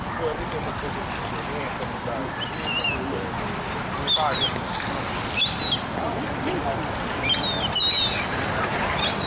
Le Plateau-Mont-Royal, Montreal, QC, Canada - AMB CityPark Day Seagull People
Park Lafontaine
Recorded with a pair of DPA 4060. AB Setup.
10 September 2016, 17:00